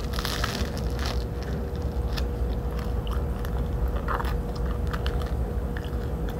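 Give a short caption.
A person biting into a loaf of bread and chewing it.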